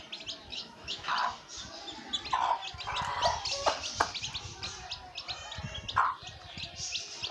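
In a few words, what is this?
chicken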